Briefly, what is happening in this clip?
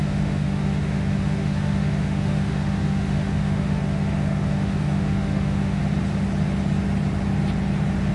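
Interior of a British Rail Class 156 Super Sprinter diesel multiple unit under way: the underfloor six-cylinder Cummins diesel engine and Voith hydraulic transmission give a steady low drone, with running noise from the wheels and track.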